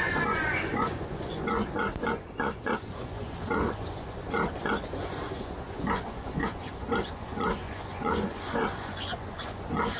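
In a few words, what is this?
pig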